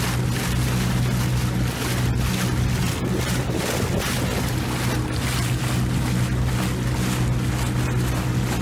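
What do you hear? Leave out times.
Boat motor running with a steady hum as the boat moves across open water, with wind buffeting the microphone and water splashing.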